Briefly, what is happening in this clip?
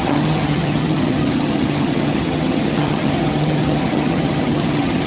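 Palm oil mill machinery running: a loud, steady industrial din with a low hum and faint steady tones above it.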